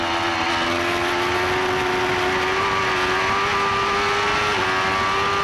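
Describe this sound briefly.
Shortcar race car's engine heard from the cockpit at high revs, holding a high steady note that climbs slowly on the straights.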